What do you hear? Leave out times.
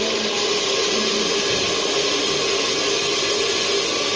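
Curry base sizzling and bubbling steadily in a cooking pot after water and chillies have gone in.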